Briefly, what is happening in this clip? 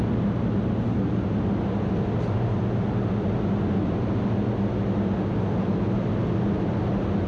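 A steady low mechanical hum made of several held tones.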